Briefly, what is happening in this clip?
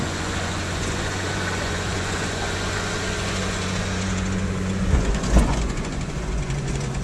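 Car engine running as the car drives slowly, its note rising and falling now and then, heard from inside the car.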